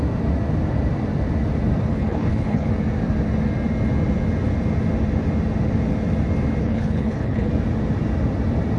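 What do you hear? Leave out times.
Steady rumble of an Airbus A350 in flight heard from inside the cabin: engine and airflow noise on the approach to landing.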